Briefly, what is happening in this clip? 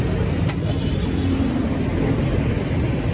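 Steady city street traffic, vehicle engines running and passing.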